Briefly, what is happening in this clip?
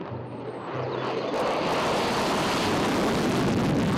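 F-16 fighter jet taking off on afterburner.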